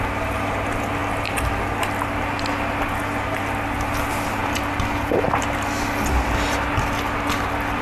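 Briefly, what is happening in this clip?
Eating sounds: fingers working fried rice on a steel plate and chewing, as small scattered clicks and soft squishes over a steady low hum.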